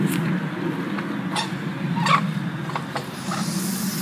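Hedge leaves rustling and a few light clicks as a plastic handle extension is turned on an outdoor faucet hidden in the bush, over a steady low hum.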